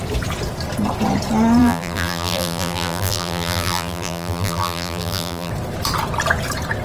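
Water splashing and dripping in a shallow sink bath as hands scoop and rub water over a wet Chihuahua puppy, in irregular small splashes and drips, with one sharp tap about six seconds in.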